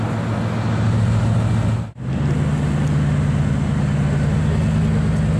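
A supercar's engine running at a steady low note in street traffic, cut off suddenly about two seconds in. It is followed by a Bugatti Veyron Grand Sport's quad-turbocharged W16 engine running at a steady, slightly higher low note as the car rolls slowly by.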